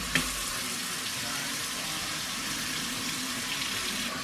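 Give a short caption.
Kitchen faucet turned on, water running steadily into a stainless steel sink, with a short click just after it starts.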